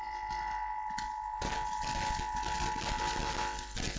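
Handling noise on a podium microphone heard through the PA: a quiet steady hum, then from about one and a half seconds in a dense run of bumps and knocks.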